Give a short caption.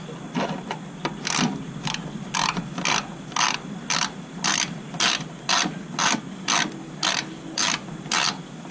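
A 3/8-inch drive ratchet clicking as it backs out a half-inch muffler mount bolt on a Harley-Davidson.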